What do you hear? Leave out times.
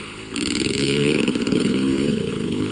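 Motocross dirt bike engines revving, their pitch rising and falling several times as the bikes accelerate and ease off.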